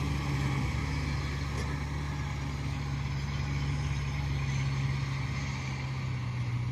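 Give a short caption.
Kubota DC-70 Plus combine harvester's diesel engine running steadily.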